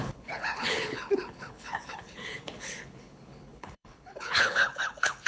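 A person laughing in short high-pitched giggles, in two bouts: one near the start and another just after a break about four seconds in.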